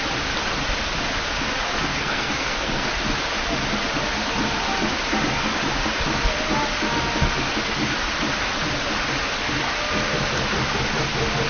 Madeira, north from Ribeira Brava - soccer match
while up high in the mountains i picked up sounds of cheering soccer fans coming for a very far away, reverberated off the cliffs.
Portugal